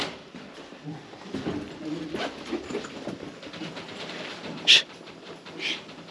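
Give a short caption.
Irregular footsteps, knocks and rustles of people walking through a building's corridors.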